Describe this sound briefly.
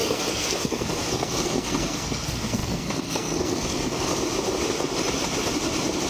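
Passenger train running at high speed, heard from an open coach door: a steady rush of wind and wheel-on-rail noise, with occasional faint clicks from the rails. The wind pushes hard against the phone's microphone.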